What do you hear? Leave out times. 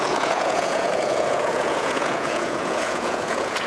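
Skateboard wheels rolling steadily over stone plaza paving, with several sharp clacks of the board.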